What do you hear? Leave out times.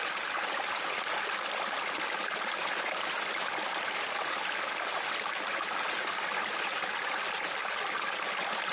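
Small spring-fed creek trickling and splashing over rocks in a steady, even babble.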